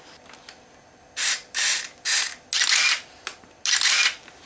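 Sigma 28-70mm Minolta A-mount zoom lens being driven by an SLR body's autofocus: five short whirring bursts of focusing, each about half a second long, starting about one and a half seconds in. The autofocus is working.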